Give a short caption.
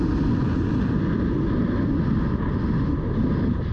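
Motorcycle cruising along steadily, its engine and road noise picked up by a helmet-mounted camera, as a low, steady rumble.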